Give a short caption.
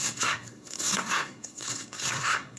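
Kitchen knife chopping fresh cilantro on a cutting board: irregular runs of sharp chops, with pauses between the runs.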